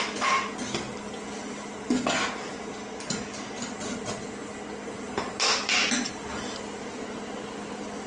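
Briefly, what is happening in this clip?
Metal spoon knocking and scraping against the inside of a non-stick cooking pot while meat, frik and chopped herbs are stirred and turned.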